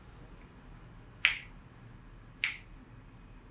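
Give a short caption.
Sharp smacks from a back massage: three crisp, snap-like hits, with a softer knock that rings slightly between the last two.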